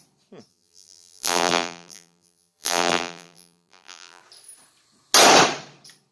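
Three sharp, loud bangs, about one and a half seconds in, three seconds in and five and a half seconds in, each with a short ringing tail, and a few faint clicks between them.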